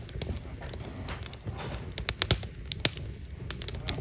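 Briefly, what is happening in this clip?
Crackling wood fire: irregular sharp pops and snaps over a low rumble, with a thin steady high tone underneath.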